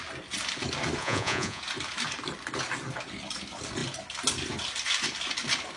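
Puppy eating from a metal bowl with its face in the food: a fast, irregular run of short chewing and smacking sounds.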